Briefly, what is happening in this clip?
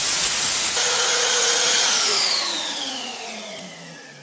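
Inalsa Micro WD10 wet-and-dry vacuum cleaner running with a loud rush of air at the nozzle.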